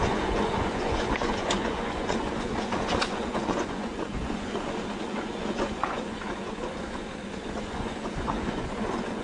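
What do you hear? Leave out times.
Enduro e-bike riding over rough trail: a steady rolling rattle of tyres and bike, with scattered clicks and knocks.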